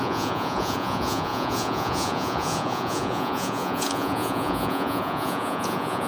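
Handheld board duster rubbing marker writing off a whiteboard: steady scrubbing in quick, repeated back-and-forth strokes.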